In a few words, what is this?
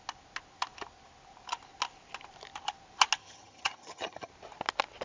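camera handling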